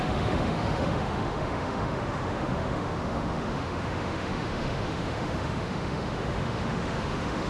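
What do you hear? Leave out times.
Sea waves breaking and washing up over a shore of rounded pebbles, the surf hiss swelling and easing with each wave and the pebbles rattling as the water runs over them. Wind rumbles on the microphone underneath.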